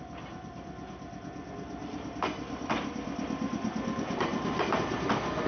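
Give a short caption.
Meitetsu 6000 series electric train running through a station: wheels clacking over rail joints and a rising motor whine as it picks up speed.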